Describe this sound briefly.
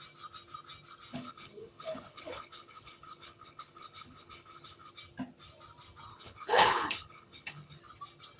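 Engine valve being lapped into its seat in an aluminium cylinder head by hand: a faint, fast, even rubbing and scraping of the valve against the seat.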